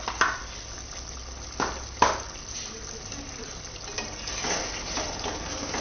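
Paneer and pea curry boiling and bubbling in a pot on the stove, a steady hiss with a few sharp knocks about a second and about two seconds in. From about four seconds in, a wooden spatula stirs the thick gravy and the sound grows busier.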